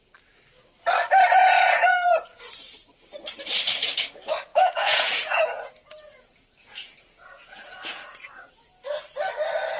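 Roosters crowing: three long crows, the first and loudest about a second in, another near the middle and a third near the end with a falling tail.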